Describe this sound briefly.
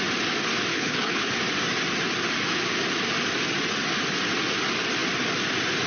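Man-made waterfall: water cascading down a rock face into a pool, a loud, steady rushing.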